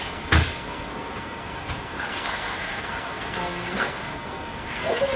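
A single loud thump about half a second in, over a steady background hiss, with short voice sounds near the end.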